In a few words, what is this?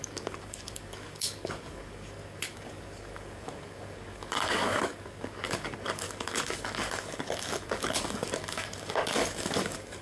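packaging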